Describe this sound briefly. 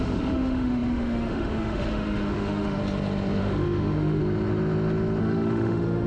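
Zontes U125 motorcycle engine running under way.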